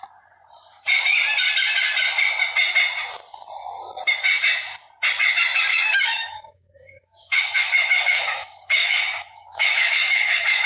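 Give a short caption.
Hornbills calling.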